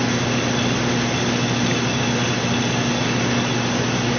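Steady whirring fan noise with a low electrical hum underneath, unchanging throughout.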